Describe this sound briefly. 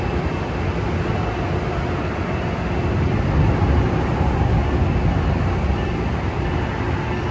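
NJ Transit diesel locomotive running with a low, steady rumble.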